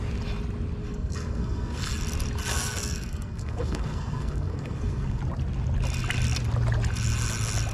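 Wind rumbling on the microphone by open water, with two short spells of hiss partway through. A low steady hum comes in about halfway and grows louder toward the end.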